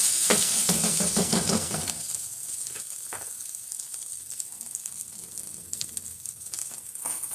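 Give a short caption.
Shredded hash browns and bacon sizzling in frying pans.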